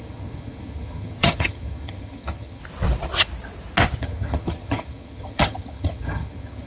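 Plastic DVD cases being handled and shifted by hand: three sharp clacks, about one and a half, four and nearly five and a half seconds in, among softer rustling and tapping.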